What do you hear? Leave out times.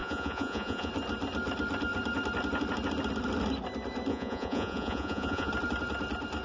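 GARCAD 3D printer printing at 400 mm/s with 16 m/s² acceleration: its stepper motors buzz and whine as the hot-end carriage darts rapidly back and forth.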